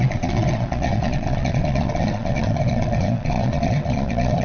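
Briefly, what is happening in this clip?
Early-1970s Chevrolet C10 pickup's engine idling steadily through its dual exhaust tailpipes.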